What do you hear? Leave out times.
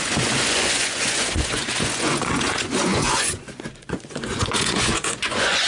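Plastic packaging crinkling and rustling inside a cardboard shipping box as a hand digs through it, with a few light knocks. It comes in two stretches.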